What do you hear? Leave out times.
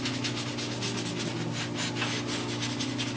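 A cloth rubbing oil into a carved wooden spoon, faint.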